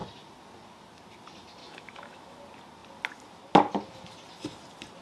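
A few light knocks and taps as potatoes and a plastic squeeze bottle are handled and set down on a wooden cutting board and table. The loudest knock comes about three and a half seconds in.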